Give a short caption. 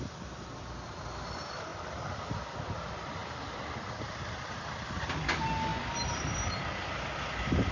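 Open-top hopper cars rolling slowly past on the rails, a steady rumble of steel wheels with scattered knocks and clanks.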